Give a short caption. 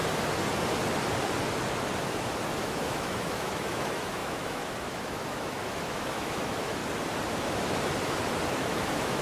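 Ocean surf.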